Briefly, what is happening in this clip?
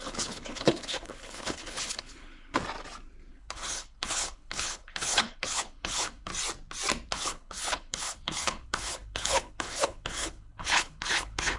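400-grit sandpaper on a hand pad sanding cured green fine body filler on a car bumper corner.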